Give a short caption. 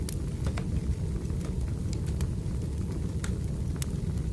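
Wood fire burning: a steady low rumble with sharp crackles and pops at irregular intervals.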